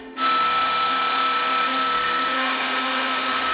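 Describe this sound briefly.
DeWalt electric heat gun blowing steadily over wet poured resin, heating its surface: a steady rush of air with a thin, steady whine.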